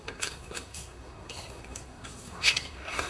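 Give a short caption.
Close-miked eating: a person chewing and biting into braised chicken, with many small irregular sharp clicks and smacks of the mouth.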